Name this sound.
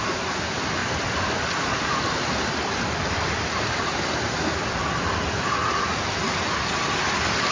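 waves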